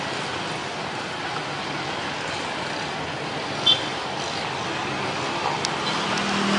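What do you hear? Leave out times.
Jet airliner taking off: a steady, even roar of its engines.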